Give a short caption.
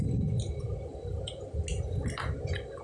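Close-miked chewing of skewered fried street food: a low rumble of the jaw working.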